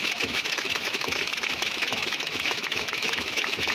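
Stadium crowd clapping steadily, a dense patter of many hands.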